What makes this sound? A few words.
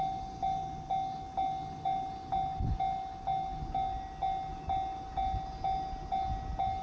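level crossing bell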